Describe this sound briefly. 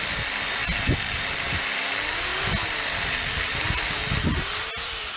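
Angle grinder with an abrasive cut-off disc cutting through a 50 mm round steel bar.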